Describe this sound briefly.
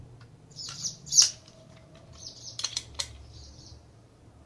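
Small clicks and scrapes of metal screws, nuts and a hand tool as an outer bucking spike is bolted onto a Stihl MS 462 chainsaw's sprocket cover, scattered and irregular, with short high chirps between them.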